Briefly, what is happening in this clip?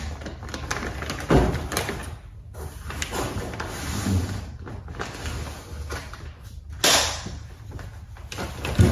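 Plastic packaging bags crinkling and rustling while wrapped grille pieces are handled and lifted out of a cardboard shipping box, with scattered small taps and knocks.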